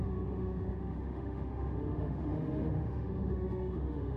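Old Honda CD70 motorcycle's small single-cylinder four-stroke engine running steadily while riding along a street.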